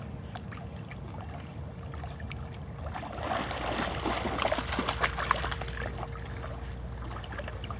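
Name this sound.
water splashing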